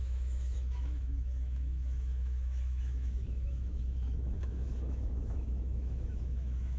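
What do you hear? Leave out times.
Steady low rumble under the sound of electric brushless RC buggies racing on a dirt track, with faint voices now and then.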